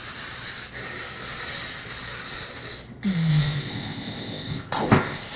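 Pretend spaceship noise: a steady, loud rushing hiss that cuts off about three seconds in. It is followed by a low, falling tone and then a few sharp knocks.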